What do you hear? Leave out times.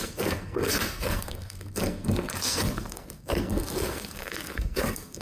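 Hands squeezing and kneading a large mass of glossy slime studded with foam beads, giving dense, irregular sticky clicks and crackles that come in bursts with short lulls between squeezes.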